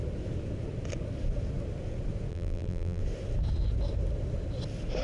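Steady low outdoor rumble of wind on the microphone and distant city noise, with a few short, irregular crunching sounds, the loudest near the end.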